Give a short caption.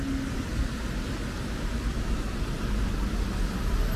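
Rainy city street ambience: a steady low rumble of road traffic under an even hiss of rain.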